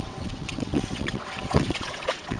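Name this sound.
water splashing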